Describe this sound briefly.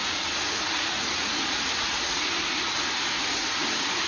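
BOPP tape slitting machine running, film and rollers making a steady, even rushing noise over a low machine hum.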